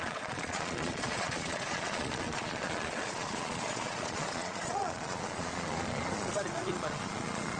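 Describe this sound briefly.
Motorcycle engines running along a road under a steady noisy rush, with men's shouts and calls rising over it now and then.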